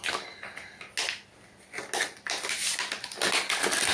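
Small hard plastic clicks and clacks of lipstick-style diamond-painting drill pens knocking together as they are handled, a few separate clicks at first, then a denser run of clicking and rustling in the last couple of seconds.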